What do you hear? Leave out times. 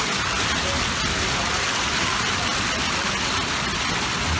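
Water sheeting down a grooved stone waterfall wall and foaming fountain jets splashing into the pool: a steady rushing, splattering hiss.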